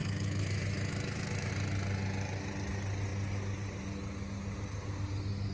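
Noisy lawnmower engine running steadily with a low, even hum.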